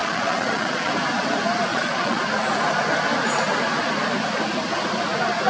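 Steady outdoor background noise: an even rushing hiss with no distinct events.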